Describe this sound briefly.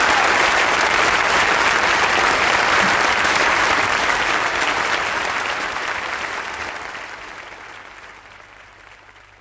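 Audience applauding steadily.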